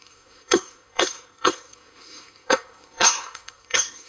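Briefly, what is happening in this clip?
Hatchet chopping into the base of a thin standing tree.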